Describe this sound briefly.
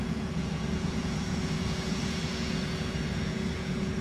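Twin Williams FJ44 turbofan engines of a Cessna Citation CJ2+ business jet running with a steady whine.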